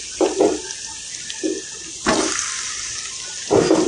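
Chopped beans, carrot and capsicum sizzling in hot oil in a steel pan, a steady hiss. A perforated steel spoon scrapes and knocks against the pan a few times as the vegetables are stirred.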